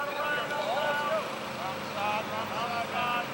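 Indistinct shouting from several football players on a practice field, in two stretches of drawn-out calls, over a steady faint hum.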